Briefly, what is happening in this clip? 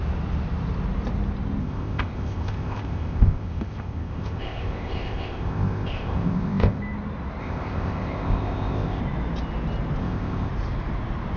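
Steady low rumble from a car.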